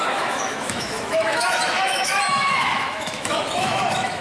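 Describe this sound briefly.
Basketball game sound in an echoing gymnasium: many voices from players and crowd, with a basketball bouncing on the hardwood floor.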